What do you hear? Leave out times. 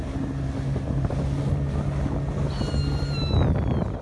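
Small open boat's engine running at speed, a steady drone under the rush of wind on the microphone and water spray along the hull.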